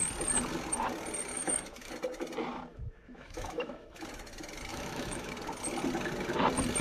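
Mountain bike rolling down rock slabs and a rocky trail: tyre and bike noise strewn with small knocks. It goes quieter in the middle, and a few sharper knocks come near the end.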